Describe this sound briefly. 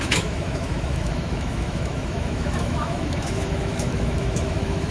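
Busy street ambience: a steady low rumble of traffic with faint background voices.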